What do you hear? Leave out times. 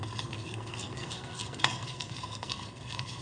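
A metal spoon stirring melted soap mixture in a steel bowl.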